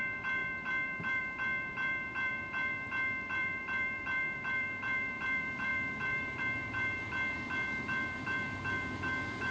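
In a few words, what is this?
crossing bell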